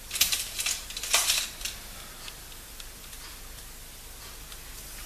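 Make-up kit being handled while a flat brush is picked up: a few short clicks and rustles, the loudest a scratchy rustle about a second in, then a few faint ticks over a low steady hum.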